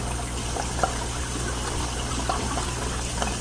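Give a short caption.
Aquarium filter water trickling steadily under a low hum.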